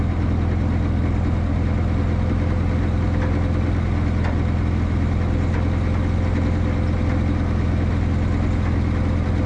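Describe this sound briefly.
Telehandler's engine running steadily at idle, with a thin steady whine above its low hum.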